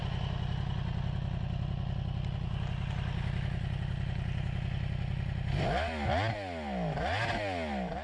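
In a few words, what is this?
motorcycle engine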